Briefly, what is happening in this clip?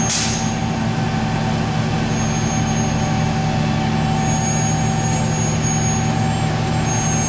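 Diesel engines of an asphalt paver and the dump truck tipping mix into it, running steadily under load.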